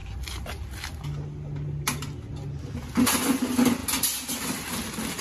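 Metal shopping carts rattling and clattering at a cart corral, with plastic tote bins knocking against a cart as they are set in it. Scattered knocks give way about halfway through to a louder, busier run of rattles.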